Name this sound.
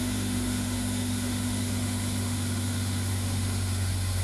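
car engine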